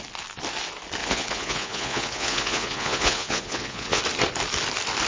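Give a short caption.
Clear plastic bag crinkling and rustling as it is handled.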